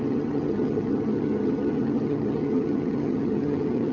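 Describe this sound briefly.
The built-in blower fan of a Gemmy 6 ft inflatable ghost trio running with a steady, even hum as it inflates the figure.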